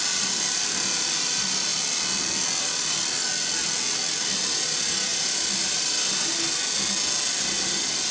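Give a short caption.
Laser marking machine engraving: a loud, steady, high hissing buzz as the beam burns into the workpiece, starting abruptly.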